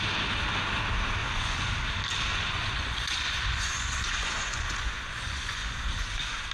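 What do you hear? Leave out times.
Hockey skate blades carving and scraping across the ice.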